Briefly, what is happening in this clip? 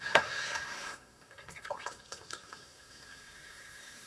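A sharp click with a brief hiss.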